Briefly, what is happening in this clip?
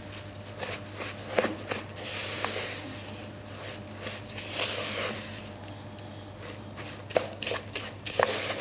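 Wooden spoon stirring toasted coconut into whisked egg white in a ceramic bowl: irregular scraping and crunching, with several sharp knocks of the spoon against the bowl, over a low steady hum.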